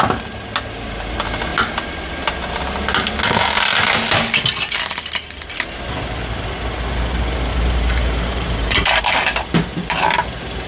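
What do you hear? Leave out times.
Car tyre rolling slowly onto hard plastic toys and crushing them: clusters of sharp cracking and snapping plastic, repeated several times, over the steady running of the car's engine.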